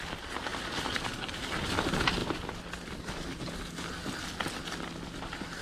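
Mountain bike riding over a dirt trail: tyres rolling with scattered clicks and knocks from the bike, and wind on the microphone. A steady low hum joins about one and a half seconds in.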